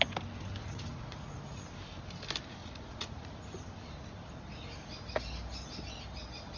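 Potting soil sliding and dropping from a tipped plastic tub into a tire planter, with a few sharp knocks and clicks. Birds chirp in the background in the second half.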